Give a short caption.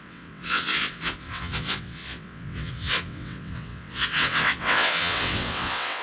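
Sheet-metal tent stove parts clanking and knocking as they are handled and fitted together: irregular sharp metal clicks and taps throughout.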